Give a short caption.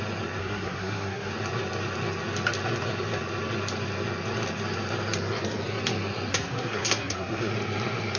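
Wood fire burning, with frequent irregular crackles and pops over a steady low rumble.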